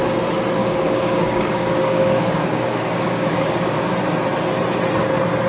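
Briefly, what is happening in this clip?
An air blower running steadily: a rush of air with a steady whine.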